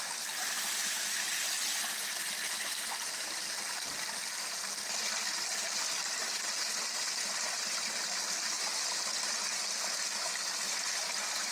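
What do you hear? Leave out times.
Steady splashing of an artificial stone waterfall fountain, its thin streams falling over rock ledges into a shallow pool.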